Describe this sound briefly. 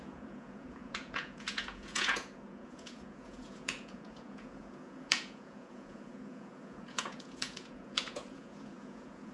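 Heat transfer vinyl and its backing sheet crackling and rustling as they are peeled apart and handled, in short scattered bursts.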